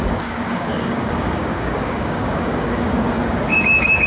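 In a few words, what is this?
bird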